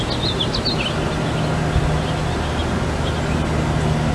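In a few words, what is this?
songbird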